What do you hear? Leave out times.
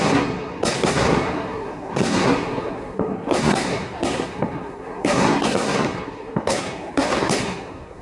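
A 19-shot consumer firework cake firing peony shells.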